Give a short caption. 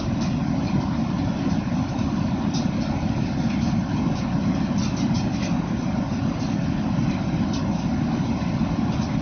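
Steady low rumbling noise that does not change, with a few faint high clicks scattered through it.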